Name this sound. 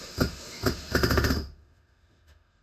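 cordless drill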